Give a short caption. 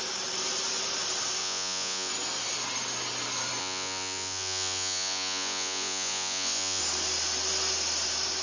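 Portable table saw running and ripping thin strips off a pine board. Its high motor whine dips in pitch and recovers several times, with three louder stretches as the blade cuts.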